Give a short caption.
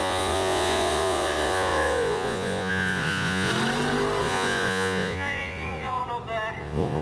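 A 1000 cc sports motorcycle engine revving hard, its pitch repeatedly rising and falling as the rider holds the rear tyre spinning in a smoking burnout and tight circles.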